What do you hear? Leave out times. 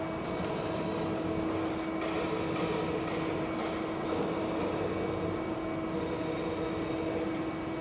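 Makino L2 vertical machining center drilling ductile cast iron with a 10 mm drill under coolant spray. There is a steady spindle tone under a hiss of coolant and cutting noise, broken by brief scratchy bursts.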